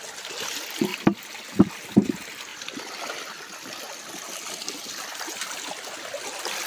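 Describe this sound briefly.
Irrigation water running through a small concrete field channel.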